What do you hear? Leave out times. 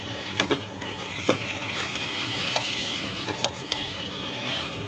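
1/10-scale RC rock crawler's electric motor and gear drivetrain whining as it crawls, the whine rising and easing with the throttle, with scattered clicks and knocks from the truck's tyres and chassis on the course.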